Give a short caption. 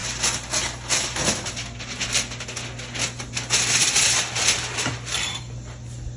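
Foil-covered disposable aluminium tray crinkling and scraping as it is slid out of the oven and carried to the counter.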